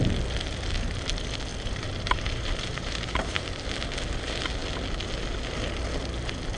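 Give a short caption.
Wind rumbling on a bicycle-mounted action camera's microphone, over the hiss and crackle of bike tyres rolling on wet pavement, with scattered small clicks.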